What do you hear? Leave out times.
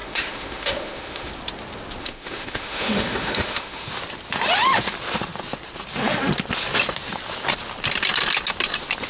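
Irregular rustling, clicks and light clinks of things being handled, coming in clusters.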